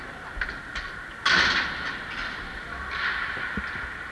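A single hard bang against the ice rink's boards about one and a half seconds in, ringing briefly in the arena, over a steady arena background.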